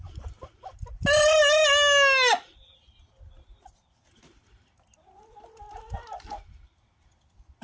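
A young rooster's first crow: one loud, short, single-note call of about a second and a half that drops in pitch at the end, rather than a full cock-a-doodle-doo. A few seconds later hens give a run of softer, short calls.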